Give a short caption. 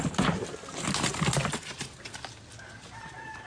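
Live fish flapping and slapping in fits.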